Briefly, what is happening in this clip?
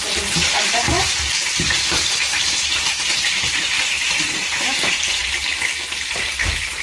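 Lamb ribs sizzling steadily in hot oil in a nonstick frying pan, with a few clacks of metal tongs against the pan as the pieces are turned.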